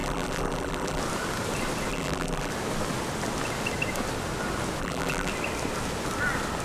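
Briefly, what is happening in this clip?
Footsteps of a walker on a dirt bush track.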